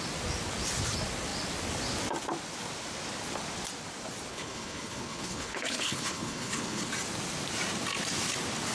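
Split bamboo halves being laid on the ground and knocking against each other. There are sharp clacks, a loud pair about two seconds in, then clusters of lighter clatter later on.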